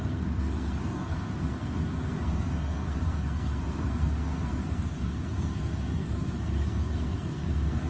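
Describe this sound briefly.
Steady low rumble with no distinct calls or knocks over it.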